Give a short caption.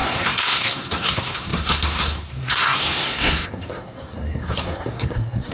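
Handling noise: rustling and light knocks as glass food and water bowls on wooden stands are picked up and set down on a floor mat.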